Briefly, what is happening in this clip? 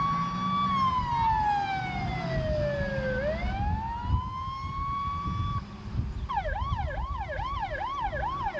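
Fire engine siren sounding over the engine's low running. It winds up into a slow wail that rises, holds, falls and rises again.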